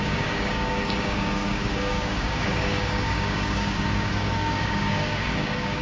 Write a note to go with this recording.
small roadside park in Berlin, drizzling rain, "h2 handyrecorder"